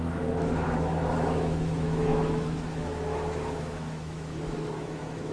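A steady low engine hum with a few held tones, fading about three and a half seconds in.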